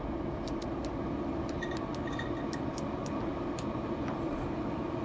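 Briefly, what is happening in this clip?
Wood pellet smoker grill running during its first burn-off, a steady whir.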